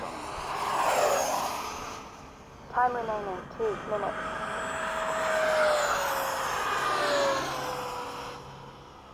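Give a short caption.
Electric ducted-fan RC model jets making a low pass.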